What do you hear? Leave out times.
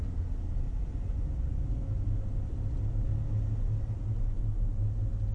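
Steady low rumble of a JK Jeep Wrangler driving, heard in the cab together with the chassis ear receiver's speaker relaying the pickup clamped at the differential pinion. Little comes through on this channel beyond general road and bearing noise, not the high-pitched whine being hunted.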